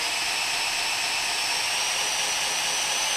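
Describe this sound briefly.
Shop-built 2x72 belt grinder with a 1.5 hp three-phase motor on a VFD, running and being sped up.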